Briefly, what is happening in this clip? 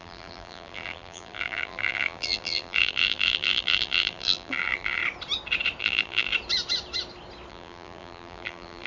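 Great reed warbler singing.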